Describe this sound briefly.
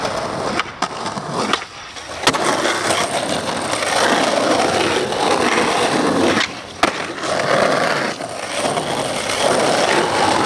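Skateboard wheels rolling over rough asphalt, broken by sharp cracks of the tail popping and the board landing as the skater ollies over curbs.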